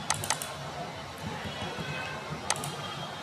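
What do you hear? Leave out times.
Computer mouse clicking.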